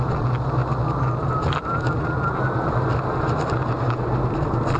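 Steady rumble of wind and road noise from riding a Solowheel electric unicycle on an asphalt street, with a click a little under two seconds in followed by a faint rising whine.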